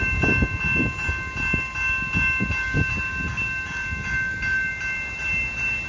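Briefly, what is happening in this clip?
Railway level-crossing warning bell ringing continuously, its ringing tones held steady throughout, over an uneven low rumble.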